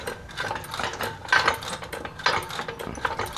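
Scattered light metallic clicks and clanks of tools and car parts being handled, at uneven spacing, with the loudest knock about one and a half seconds in.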